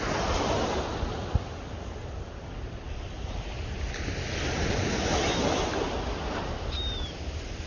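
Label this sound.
ocean waves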